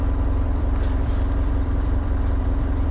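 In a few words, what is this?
machine hum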